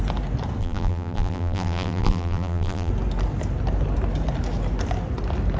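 Hooves of two shod horses clip-clopping at a walk on stone paving, a steady run of uneven hoof strikes.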